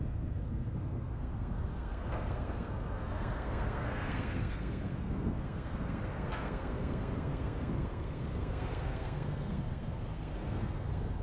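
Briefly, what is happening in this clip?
Steady low rumble of wind on the microphone and road noise from travelling along a city street, with traffic passing now and then and a few faint clicks.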